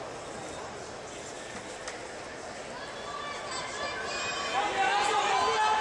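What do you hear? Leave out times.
Indoor crowd of spectators and coaches calling out and cheering as the race pack runs past.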